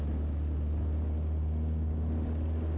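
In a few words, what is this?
outboard motor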